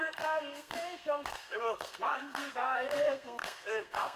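Voices singing a chant with sharp handclaps, about one clap every half second.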